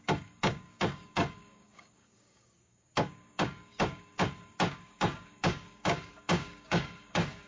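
Claw hammer striking wood in a steady rhythm of about two and a half blows a second: five blows, a pause of nearly two seconds, then an unbroken run of blows to the end.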